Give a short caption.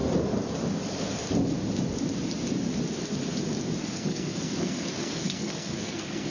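Heavy rain falling steadily.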